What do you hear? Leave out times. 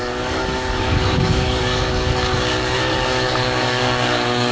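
Irvine 53 two-stroke glow engine of a radio-controlled Pilatus PC-9 model plane running at a steady pitch as it flies its landing approach.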